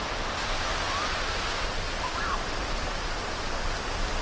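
Ocean surf washing onto a beach: a steady hiss of waves.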